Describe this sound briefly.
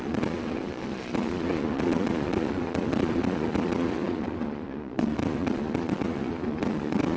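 A dense fireworks barrage: many aerial shells bursting in rapid succession, with a few brief lulls between volleys.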